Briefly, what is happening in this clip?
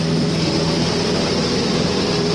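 Single-engine light aircraft's piston engine and propeller running at takeoff power, heard from inside the cabin as a loud, steady drone through the takeoff roll and climb-out.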